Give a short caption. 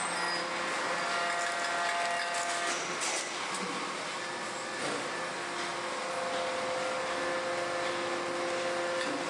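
Lyndex Bigro baler running while compressing cans into a bale: a steady machine hum with several held tones that come and go, over continuous crackling and clanking of the cans being crushed.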